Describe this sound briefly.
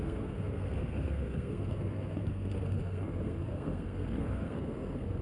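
A 2002 Chevrolet Silverado's 6.6-litre Duramax turbo-diesel V8 runs steadily as the truck drives over a snowy road, heard from a camera on the outside of the truck along with tyre and wind noise.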